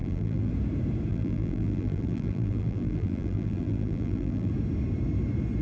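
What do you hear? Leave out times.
Steady low cabin rumble inside a Boeing 737-800 on descent: airflow over the fuselage and the CFM56-7B turbofan engines, heard from a window seat beside the wing, with faint steady high tones over it.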